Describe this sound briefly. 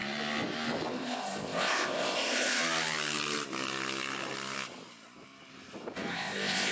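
Racing motorcycle and quad bike engines in a string of separate passes. Each engine climbs in pitch through quick upshifts and drops as it slows for a corner.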